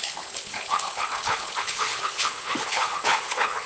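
Dog panting quickly and rhythmically, about three breaths a second.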